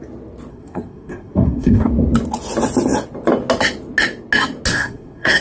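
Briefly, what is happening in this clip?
A metal spoon clinking and scraping against a ceramic bowl and plates, with chewing in between.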